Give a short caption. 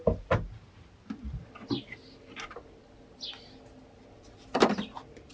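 Scattered knocks, clunks and rustles of handling as a watercolour painting is laid on the glass of an Epson flatbed printer-scanner and the scanner lid is moved.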